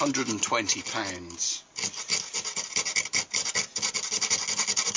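Green abrasive pad scrubbing rapidly back and forth over a circuit board's contact pads, a dry rasping rub, cleaning off battery-acid corrosion. It starts about one and a half seconds in.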